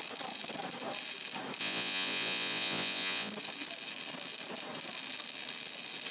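Electric welding arc on steel giving a steady crackling hiss, dropping out briefly a few times as the arc breaks.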